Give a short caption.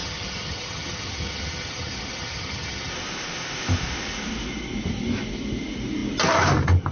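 A steady hiss.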